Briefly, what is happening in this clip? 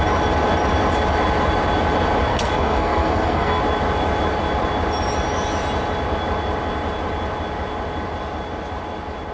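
Freight cars moving in a railyard.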